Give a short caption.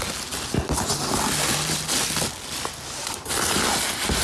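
Rustling and crinkling of cardboard, bubble wrap and plastic blister packaging as hands rummage through a shipping box, with scattered sharp clicks and knocks.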